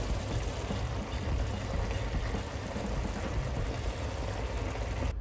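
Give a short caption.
Tomato sauce with eggs in it simmering in a frying pan, a steady bubbling sizzle.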